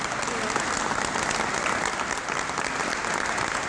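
A small crowd applauding, many hands clapping steadily.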